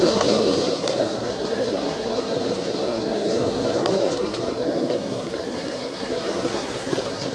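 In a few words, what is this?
surf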